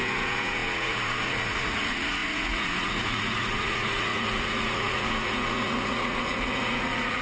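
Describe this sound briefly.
1972 Honda CB350's parallel-twin engine at racing speed, heard from the rider's helmet under steady wind rush, its pitch climbing and dropping with throttle and gearchanges.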